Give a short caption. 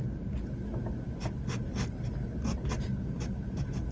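Parker 50 Falcon fountain pen's integrated nib scratching faintly on paper in many quick, short hatching strokes.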